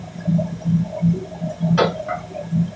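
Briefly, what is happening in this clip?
A few light clicks and knocks from hand work on the parts of a ceiling-mounted air-conditioner unit.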